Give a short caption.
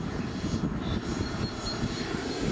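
Radio-controlled Viper model jet's engine running at taxi power with a steady high whine over a dense rumble as the model taxis.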